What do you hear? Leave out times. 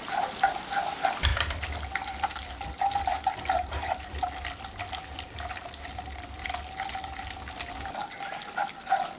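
Pasta and its cooking water sizzling and bubbling in hot garlic olive oil in a frying pan.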